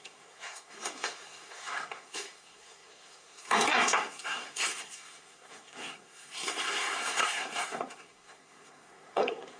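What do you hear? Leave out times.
Pencil scratching on a wooden board in irregular strokes as lines are drawn along a steel square and a long level, with the tools sliding over the wood.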